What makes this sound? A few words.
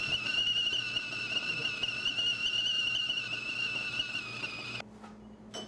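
kettle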